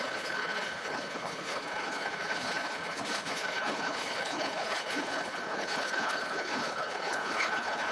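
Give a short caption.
Slow freight train of CSX and Kansas City Southern diesel locomotives rolling past. Steel wheels click over the rail joints, and a steady high whine runs under them.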